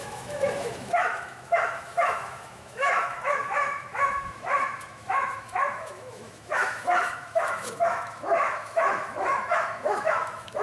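Five-week-old Weimaraner puppy yipping: a run of short, high-pitched yips about two a second, with a brief pause about halfway through.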